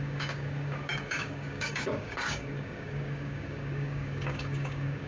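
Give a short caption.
Crockery and utensils clinking against a pot as ingredients are tipped into boiling fish soup: about a dozen sharp clinks in clusters.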